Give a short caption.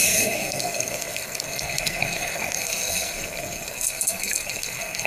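Scuba diver breathing through a regulator underwater.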